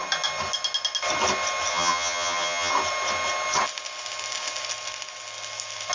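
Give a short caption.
Electric arc welding on a steel vise screw: the arc crackling steadily, with the sound changing abruptly a few times between takes.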